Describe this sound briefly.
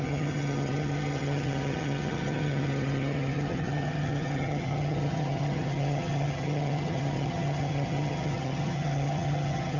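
Motor of a small boat running steadily under way, a constant low engine drone.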